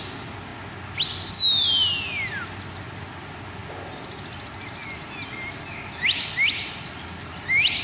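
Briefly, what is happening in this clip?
Handler's herding whistle commands to a working sheepdog.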